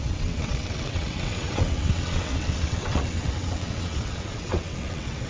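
Narrow-gauge steam tank locomotive 'Lyn' standing at the platform in steam, hissing steadily over a low rumble.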